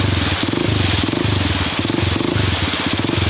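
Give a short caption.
Dirt bike engine revving up and down over and over as the bike is pushed through a river crossing, with rushing, splashing water underneath.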